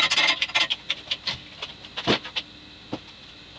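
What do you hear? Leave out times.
Handheld angle grinder grinding a steel tube frame, a loud steady grind with a whine that wavers as the disc is loaded. A few light clanks of handling come first.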